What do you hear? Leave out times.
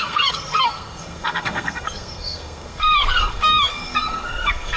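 A flock of gulls calling.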